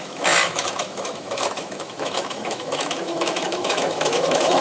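Bernina computerised sewing machine stitching bias binding onto a fabric edge: a fast run of needle strokes that starts about half a second in and grows louder toward the end.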